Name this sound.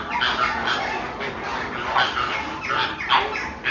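birds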